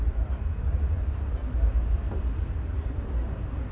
Sint-Jans-Molenbeek, Belgium - A station is also a meeting place
A train station is also a meeting spot, another use of a quay, in this case, the train sound is from a further track, but can be heard a group of young people just sitting there to chat : meeting just there before heading together somewhere. The end-of-track repeated sounds are from the uplifting escalator to the quiet hall.